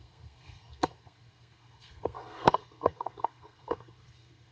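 Camera-handling noise: scattered light clicks and taps, a quick cluster of them about two and a half seconds in, over a faint low hum. The sewing machine is not running.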